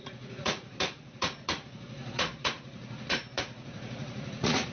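A hammer tapping the aluminium crankcase half of a Bajaj CT 100 engine down onto the other half to seat it, about ten sharp blows at an uneven pace, mostly in pairs, the last one near the end heavier and longer.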